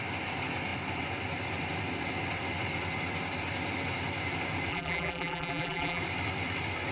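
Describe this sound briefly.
Rice combine harvester running steadily as it cuts and threshes standing rice: a continuous diesel engine drone with a steady high whine from the machinery.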